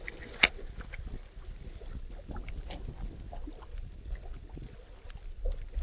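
Water sloshing with small splashes, over a low wind rumble on the microphone, with one sharp click under half a second in.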